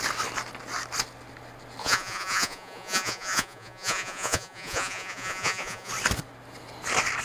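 Paper towel rubbing and crinkling against a plastic gear housing as it is wiped clean by hand: a run of short, irregular rustling strokes with brief pauses between them.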